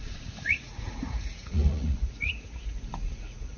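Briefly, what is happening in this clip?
An animal's faint, short rising chirp-like calls: two stronger ones early on.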